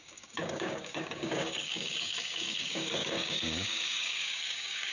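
Sliced raw potatoes sliding off a plate into hot oil in a kadai of frying onions. About half a second in the oil breaks into a sizzle that grows and then holds steady, with a few sharp clinks of plate and potato slices against the pan near the start.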